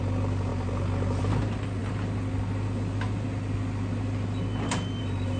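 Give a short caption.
JCB 3DX backhoe loader's diesel engine running steadily as the backhoe arm works, with a few sharp knocks.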